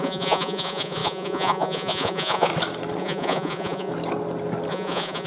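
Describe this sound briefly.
American Bully dog eating raw chicken hearts and pasta from a wide pan: fast, continuous chewing, smacking and lapping, with many quick clicks of teeth and food against the pan. A steady low hum runs underneath.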